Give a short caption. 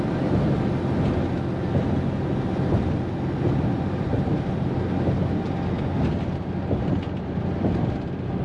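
Cabover Peterbilt 362 semi truck's diesel engine running steadily at highway cruise, heard inside the cab over steady road and wind noise. One short click comes late on.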